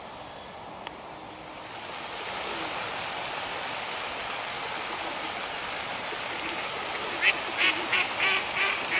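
A run of short repeated bird calls, two to three a second, starting about seven and a half seconds in over a steady background hiss.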